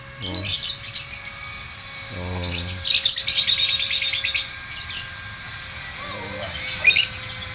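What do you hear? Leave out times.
Caged lovebirds chattering and chirping in shrill, rapid runs.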